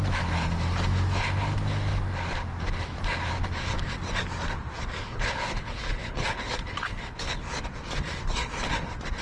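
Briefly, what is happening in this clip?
Regular scratching and rubbing from the runner's gear on the microphone with each jogging stride.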